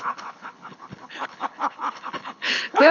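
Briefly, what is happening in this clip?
A person laughing.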